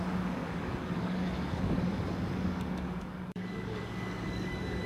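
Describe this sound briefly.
A train at a station platform, running with a steady low hum.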